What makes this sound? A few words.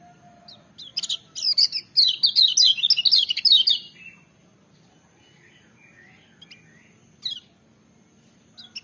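white-eye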